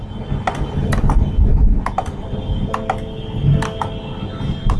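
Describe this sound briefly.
Computer keyboard keystrokes and mouse clicks, irregular and spaced out, with some dull low thuds among them.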